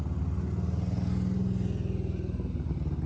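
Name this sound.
engine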